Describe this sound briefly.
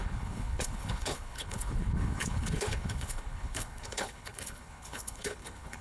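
Long-handled structural rivet gun being worked stroke after stroke as it pulls a rivet.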